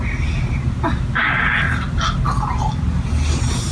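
Folding camp chair being handled and opened: fabric rustling and the frame shifting, with one louder rustle about one and a half seconds in, over a steady low hum.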